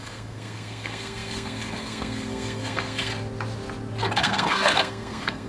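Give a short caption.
Bicycle front thru-axle being turned out with a three-way hex wrench: metal rubbing and rasping.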